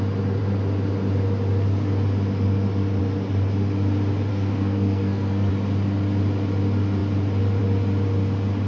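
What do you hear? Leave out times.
Heavy sugar-mill machinery giving out a loud, steady, unbroken drone.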